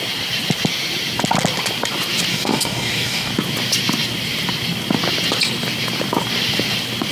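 Scattered faint knocks and taps of a tennis game on a hard court, from ball bounces, racket hits and footsteps, with a quick cluster of them about a second in, over a steady faint high hiss.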